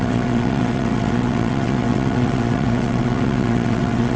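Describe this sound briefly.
Clear plastic bags holding a figure's parts crinkling and rustling as they are handled and opened.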